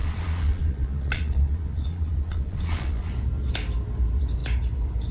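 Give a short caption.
Grooming shears snipping through a Bedlington Terrier puppy's coat in quick, irregular runs of cuts, over a low steady hum.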